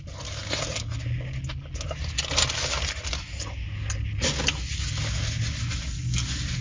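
Paper food wrapper crinkling and tearing as it is handled, in irregular bursts of rustling, over a steady low hum.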